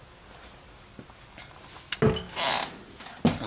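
Footsteps and knocks on bare wooden motorhome entry steps: a sharp thump a little over two seconds in, a short shuffling rustle, then more knocks near the end.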